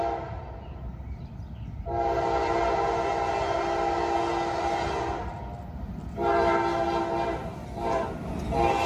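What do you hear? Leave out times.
Norfolk Southern freight locomotive horn sounding the grade-crossing signal, two long blasts, a short one and a long one, the last dropping in pitch as the lead unit passes.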